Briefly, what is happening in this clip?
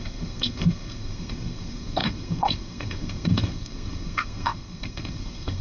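Silicone spatula stirring thick coffee ganache in a stainless steel bowl: irregular soft clicks and taps of the spatula on the bowl and the sticky mix.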